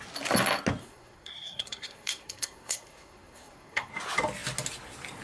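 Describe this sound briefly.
Metal hand tools clinking and knocking against the aluminium case of a Ford 5R55S automatic transmission in irregular sharp strokes, as a socket and long extension are fitted to the extension-housing bolts.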